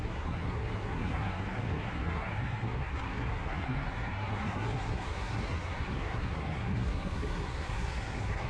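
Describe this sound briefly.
Steady wind noise buffeting a bike-mounted camera's microphone while riding at race speed, a constant low rumble with hiss.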